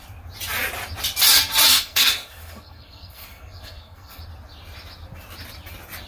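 Handling noise: a few short rustling, scraping sounds between about one and two seconds in, as balloons and party gear are moved about. After that only a faint low hum.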